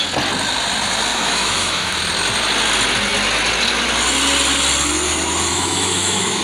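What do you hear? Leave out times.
Diesel engine of a heavily loaded Mitsubishi Canter truck working under load as it pulls away.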